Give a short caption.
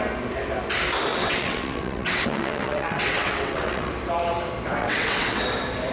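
A voice speaking short single words at intervals, sound words such as "rustle" and "buzz".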